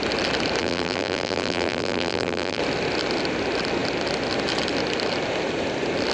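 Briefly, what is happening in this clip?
Buell 1125R motorcycle's V-twin engine running steadily at road speed, mixed with wind and road noise.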